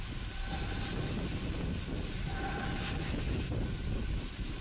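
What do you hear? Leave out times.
Launch-pad microphone ambience.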